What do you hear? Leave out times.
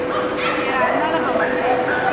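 Dogs barking and yipping in short, scattered high calls, some sweeping upward, over background voices and a steady hum, in a large hall.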